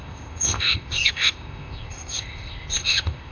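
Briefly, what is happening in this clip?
Tufted titmice calling close by.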